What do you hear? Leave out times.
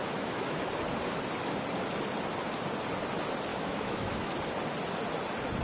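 Shallow rocky stream rushing and splashing over stones in a steady rush of water.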